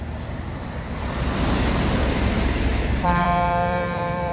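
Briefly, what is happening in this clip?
Vehicle horns from a passing convoy of trucks and tractors sounding in long held blasts, several tones at once, breaking off and starting again.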